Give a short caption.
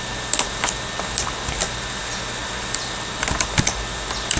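Typing on a computer keyboard: faint, sharp key clicks coming irregularly, a few at a time with pauses between.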